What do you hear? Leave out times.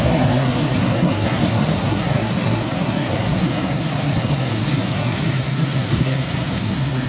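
Steady low rumbling outdoor background noise, like distant road traffic, with no clear animal calls standing out.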